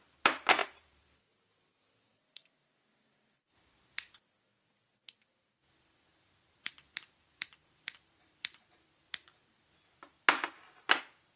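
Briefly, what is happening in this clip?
Kitchen scissors snipping through slices of white bread, a series of sharp cuts.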